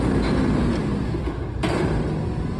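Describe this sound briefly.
Front-loader garbage truck's engine running steadily.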